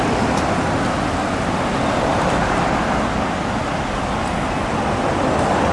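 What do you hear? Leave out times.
Road traffic: city buses and cars driving past, an engine hum and tyre noise that swell and ease as the vehicles go by.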